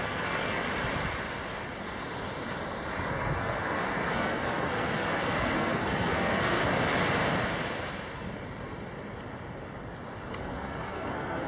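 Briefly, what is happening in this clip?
Small waves breaking and washing up a sandy beach.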